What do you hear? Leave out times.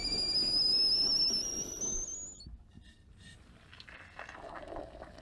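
Stovetop whistling kettle whistling at the boil, its pitch rising.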